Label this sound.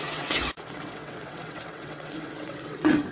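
frying food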